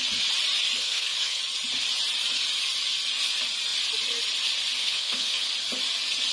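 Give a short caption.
Boneless chicken pieces sizzling steadily as they sear in hot oil and ginger-garlic paste in an aluminium pot, with occasional light knocks of a wooden spoon stirring against the pot.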